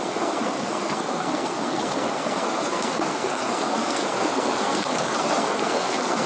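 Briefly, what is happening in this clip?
Steady rush of flowing stream water.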